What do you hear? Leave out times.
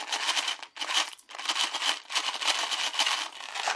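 Close, dense crinkling and tearing noise made of many short crackly strokes.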